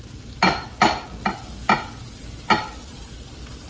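Five light clicks and taps as small green chillies are picked off a plate and dropped into a frying pan of chicken and onions.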